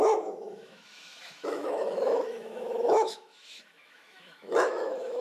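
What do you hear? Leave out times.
A Staffordshire bull terrier making long, rough, howl-like grumbling calls in three drawn-out bouts.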